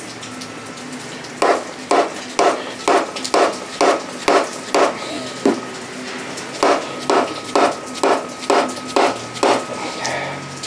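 Hand tool tapping on metal parts of a lathe carriage apron, in sharp even strikes about two a second: ten strikes, a pause of about a second, then seven more.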